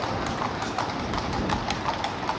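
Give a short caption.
Shod hooves of carriage horses drawing a landau, clip-clopping on the road in a quick, steady patter of many overlapping strikes.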